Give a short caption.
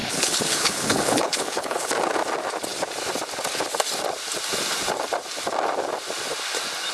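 Wind buffeting the microphone in uneven gusts, mixed with rustle and light knocks from a plastic tail-lamp housing being handled.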